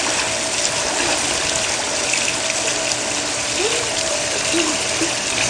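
Pool water sloshing and trickling as a young child swims across a small swimming pool, with a splash right at the start as she surfaces.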